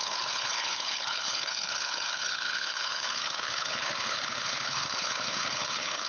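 Small glow-fuel (nitro) engine of a radio-controlled car idling with a steady high-pitched buzz.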